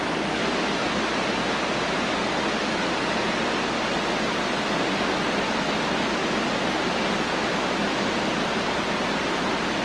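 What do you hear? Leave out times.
Steady rain falling, an even hiss with no breaks and no separate drops or thunder.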